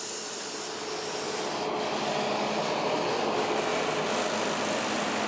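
Steam hissing steadily from a standing Nilgiri X-class rack-and-adhesion steam locomotive, growing louder about two seconds in, when a low steady hum joins it.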